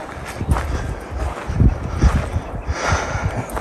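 Footsteps on a dirt bank, a few soft irregular steps with light rustling.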